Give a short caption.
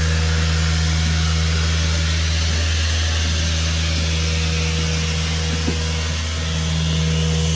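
Milking-parlour pump machinery running with a loud, steady low hum that does not change.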